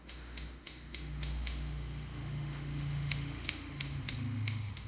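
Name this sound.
scissors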